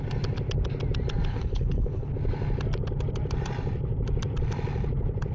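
Engine idling with a steady low rumble, with many sharp ticks scattered over it.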